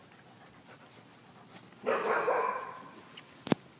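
A puppy gives one short bark about halfway through, in rough play with other young dogs. A single sharp click follows near the end.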